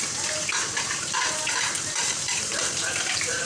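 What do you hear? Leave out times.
Chopped onions sizzling in hot oil in a non-stick frying pan, with a metal spoon clinking and scraping irregularly against the pan and a plate as the onions are pushed in and stirred.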